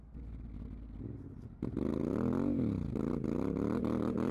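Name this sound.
motorcycle engine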